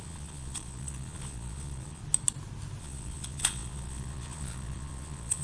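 A few sharp computer mouse clicks, two of them as quick double clicks, over a steady low electrical hum.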